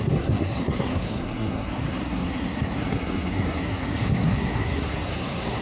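Concrete mixer truck's engine running steadily, with a few knocks in the first second and another about four seconds in.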